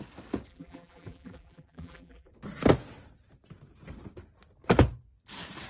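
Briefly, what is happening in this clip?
Cardboard product boxes being lifted out of a shipping carton and set down on one another: a few separate knocks and thuds.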